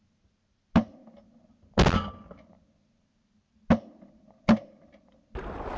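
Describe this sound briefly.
Shotgun shots over open water: four sharp reports.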